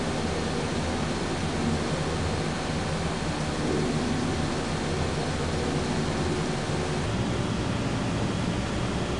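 Steady low hiss of room tone with a faint hum, with no distinct sounds standing out.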